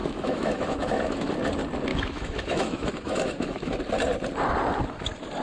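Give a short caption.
Mountain bike clattering down a rough dirt trail at speed: tyres on dirt and a continuous rattle from the bike, with occasional knocks over bumps.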